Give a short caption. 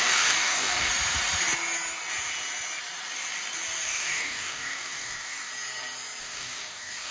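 Angle grinder with a cutting disc cutting through a rusty steel exhaust pipe, its motor pitch wavering as the load changes.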